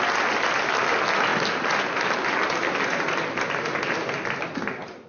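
Audience applauding, a dense patter of many hands clapping that tapers off and cuts off abruptly near the end.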